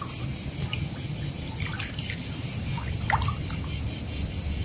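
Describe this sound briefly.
A steady, high-pitched chorus of insects chirring, with faint water sloshing and trickling as someone moves about in a swimming pool.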